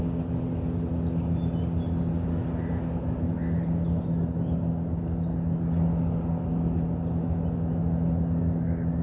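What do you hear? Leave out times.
A boat's engine running with a steady, unchanging hum, while birds give many short, high chirps throughout.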